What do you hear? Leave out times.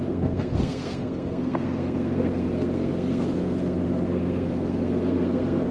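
Fishing boat's engine running steadily with an even, unchanging hum.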